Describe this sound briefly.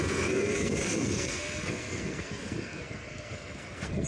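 New Way Sidewinder side-loader garbage truck running as it pulls away down the street.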